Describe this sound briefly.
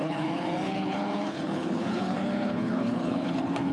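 A Legends race car's Yamaha four-cylinder motorcycle engine running hard on the track, its pitch climbing steadily as it accelerates.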